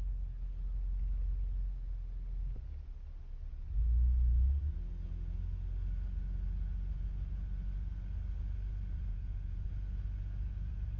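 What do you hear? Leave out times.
Small boat's motor running under way over a low rumble of water and wind.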